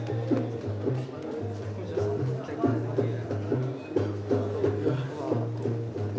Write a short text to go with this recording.
sounds of the outside market cleanup, only a few people are on the streets of the Mediana. the 12h radio peformance curated by artists Berit Schuck and Julia Tieke reaches its last hour. (Olympus LS5)